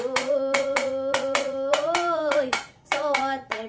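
A bamboo toka, a split-bamboo Bihu clapper, clacking in a steady beat about four times a second, with a short break near the end. Over it a girl sings a long held note that lifts briefly and then falls away.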